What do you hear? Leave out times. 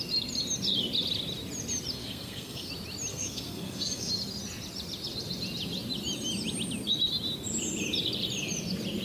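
Many small birds chirping and twittering continuously, in quick overlapping calls, over a low steady rumble of background noise.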